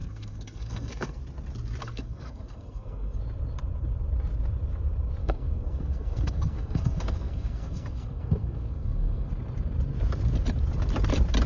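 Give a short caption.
Jeep Wrangler driving along a rough dirt trail: a steady low rumble with scattered knocks and rattles as it jolts over ruts and bumps.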